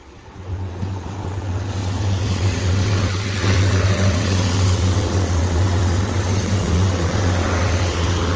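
NI Railways diesel multiple unit passing over a level crossing. A steady low engine hum and the rush of wheels on rail build from about half a second in and are loudest from about three and a half seconds in as the train goes by.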